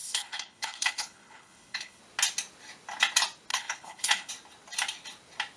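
Small open-end wrench clinking on a clamp fastener and the steel strap of the gyro tube holder as it is worked loose in short turns: a run of sharp metallic clicks, about three a second and unevenly spaced.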